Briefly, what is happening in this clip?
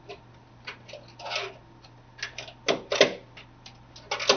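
Metal brackets and screws being fitted and driven into a window air conditioner's chassis by hand with a quarter-inch nut driver: scattered small clicks and ticks.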